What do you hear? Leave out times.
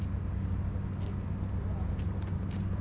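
Steady low engine drone, like a motor idling close by, with a few faint light clicks over it.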